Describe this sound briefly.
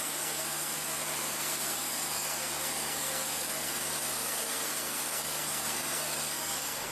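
Wood-Mizer portable band sawmill running and sawing through a log, a steady mechanical drone with a hiss.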